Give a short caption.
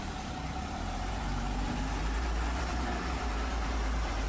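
JCB 3DX backhoe loader's diesel engine running under working load.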